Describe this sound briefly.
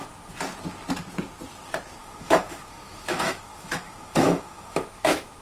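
Packed casting sand being dug and broken out of a metal foundry flask with pliers: scattered scrapes, crumbling and metal clinks.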